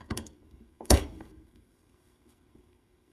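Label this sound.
carburetor parts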